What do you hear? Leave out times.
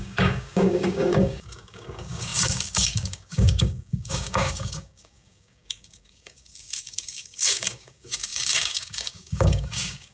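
Kitchen prep with no talk.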